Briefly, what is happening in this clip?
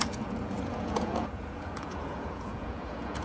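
Clear plastic packaging and a card chocolate box being handled: a few scattered light clicks and taps.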